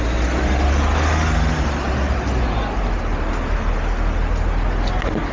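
Street noise with the low rumble of a motor vehicle passing close by, swelling over the first two seconds and then fading. A short sharp sound comes about five seconds in.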